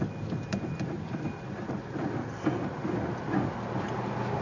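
Steady low rumble inside a car's cabin, with a few faint clicks.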